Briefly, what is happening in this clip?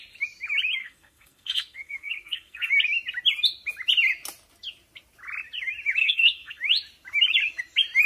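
Black-crested bulbul singing.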